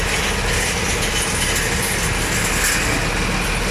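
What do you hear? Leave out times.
A vehicle running: a steady low rumble of engine and road noise, with a faint constant hum.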